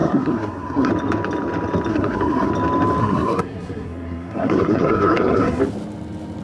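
Electric anchor windlass letting out chain: the motor whines up to speed and runs steadily with the chain rattling through, stops about three and a half seconds in, then spins up again for about a second.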